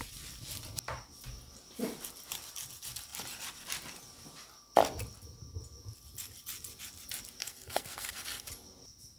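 Knife slicing through a grilled tomahawk steak on a plastic cutting board, with steel tongs holding the meat: irregular scrapes and knocks as the blade cuts and meets the board, the loudest knock about four and a half seconds in.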